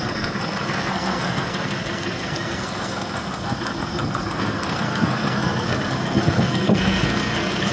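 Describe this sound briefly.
A road vehicle's engine and tyre noise, heard from inside the moving vehicle.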